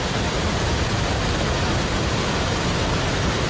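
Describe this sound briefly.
River rapids rushing over rock ledges in a steady, deep, unbroken wash of water noise.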